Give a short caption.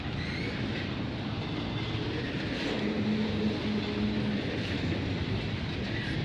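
CN intermodal freight train's double-stack container well cars rolling past.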